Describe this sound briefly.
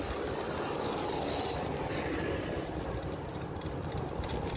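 Traffic and riding noise heard from a bicycle-mounted camera on a highway shoulder: a steady rumble with vehicles passing.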